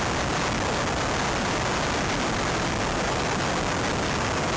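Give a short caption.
Loud, steady rush of wind over the onboard camera's microphone and tyre-on-tarmac noise from a small battery-electric Greenpower race car travelling at speed, with no engine note.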